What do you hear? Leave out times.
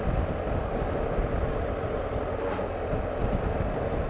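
BMW R1250GS boxer-twin motorcycle under way at steady speed: a steady mix of engine drone, wind and road rumble.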